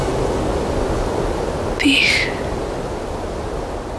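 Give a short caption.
Whispered voice over a breathy, hissing backdrop that slowly fades out.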